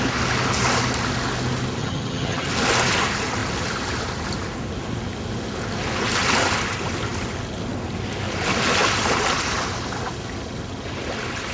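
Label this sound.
boat on water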